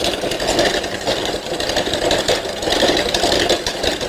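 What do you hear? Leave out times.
Stand mixer whipping butter and sugar for the frosting: a few knocks and clicks as it is set going.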